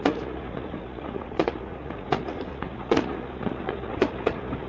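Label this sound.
fireworks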